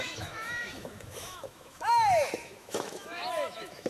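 Players shouting calls on an outdoor soft tennis court, with one loud drawn-out cry rising and falling in pitch about two seconds in and shorter calls around it. A single sharp knock sounds just before three seconds.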